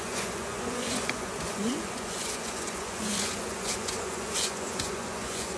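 Honeybees buzzing around an open hive: a steady hum of many beating wings, with single bees buzzing past, one rising in pitch about one and a half seconds in. A lot of buzzing like this is the sign of a busy, active colony.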